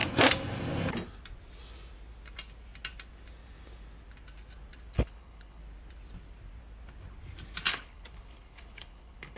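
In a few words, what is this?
engine parts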